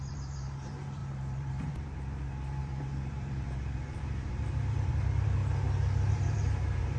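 A steady low mechanical hum, like a running engine or motor, growing louder about halfway through. Two faint high chirps can be heard over it.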